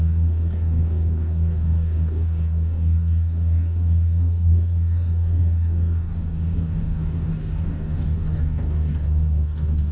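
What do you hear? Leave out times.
A car engine drones steadily, heard from inside the moving vehicle on a dirt road.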